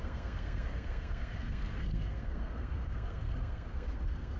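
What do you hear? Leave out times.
Street traffic.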